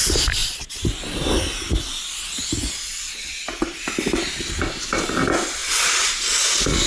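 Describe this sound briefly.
Knobby rubber ATV tire being worked by hand onto its steel rim: rubber scuffing and rubbing, with scattered knocks and clicks.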